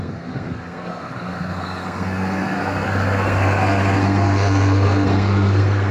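A bus drives past close by, its engine and tyre noise swelling to a peak about two thirds of the way through and then easing off, over a steady low engine hum.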